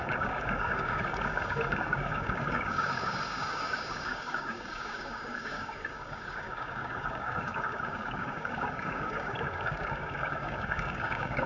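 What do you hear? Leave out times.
Underwater ambience recorded on a scuba dive: a steady crackling hiss.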